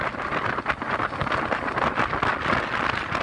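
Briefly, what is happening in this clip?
Riding noise from a scooter on a rough gravel road: tyres crunching over loose stones as a dense hiss full of small scattered clicks, with wind.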